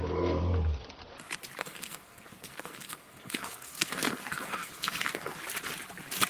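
Footsteps crunching and rustling through dry leaf litter and brush, with many irregular crackles and twig snaps. A brief low pitched sound comes at the very start.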